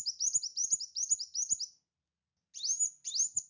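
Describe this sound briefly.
Kolibri muncang sunbird singing in seven bursts of rapid, high-pitched chirps.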